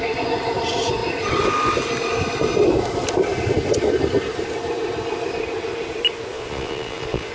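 Radio-controlled Broom 44 model boat running on the water: a steady mechanical hum with several held tones from its drive and onboard engine-sound unit, swelling slightly in the middle, with a few light clicks.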